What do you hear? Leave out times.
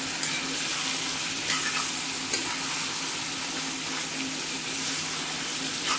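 Marinated mutton frying in hot oil in a cast-iron kadai: a steady sizzle, broken now and then by the scrape and knock of a ladle stirring the meat.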